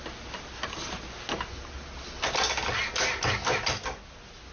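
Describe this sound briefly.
Scattered metallic clicks and knocks as a chuck's jaws are tightened on a machined aluminum part.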